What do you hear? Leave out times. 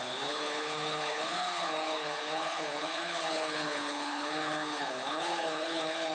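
Two-stroke chainsaw at high revs cutting into a palm trunk, its engine note dipping and rising as the chain loads up and clears.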